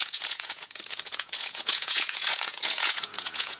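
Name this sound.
foil wrapper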